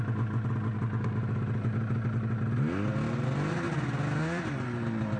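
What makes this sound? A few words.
snowmobile engine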